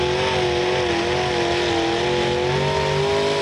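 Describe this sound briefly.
Two-wheel-drive pulling truck's engine running at high revs under heavy load as it drags a weight-transfer sled down the track, with tyres digging in the dirt. The engine pitch holds for most of the pull.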